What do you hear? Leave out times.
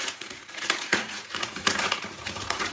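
Paper packaging being unwrapped and crinkled by hand: a dense, irregular run of crackles and rustles.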